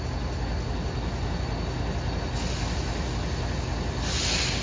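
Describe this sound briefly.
BNSF diesel-electric locomotive idling steadily, with a deep, even engine note.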